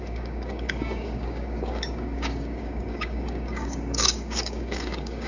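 A person chewing a mouthful of raw cactus stem: soft, wet chewing with scattered small clicks and a louder crisp crunch about two-thirds through. A steady low electrical hum lies underneath.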